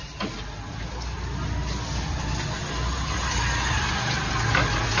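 Paper kites rustling as a hand leafs through a stack, over a steady low background rumble.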